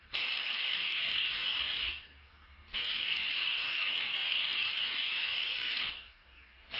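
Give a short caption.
Compressed air hissing out of a paint spray gun, with no paint in it, as its trigger is pulled and released.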